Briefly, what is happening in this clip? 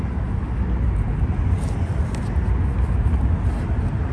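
Steady low rumble of distant traffic and outdoor background noise, with a few faint light clicks as a new brake pad is handled.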